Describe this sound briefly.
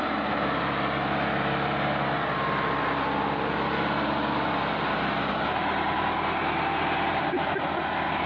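Massey Ferguson 375 tractor's diesel engine running steadily under heavy load, trying to haul an overloaded sugarcane trolley out of soft field ground. Its pitch shifts a few times as the revs change.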